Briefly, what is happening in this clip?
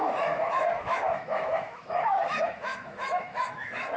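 Dog barking and yipping over and over, short barks coming in quick succession.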